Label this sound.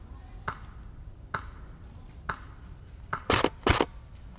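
airsoft gun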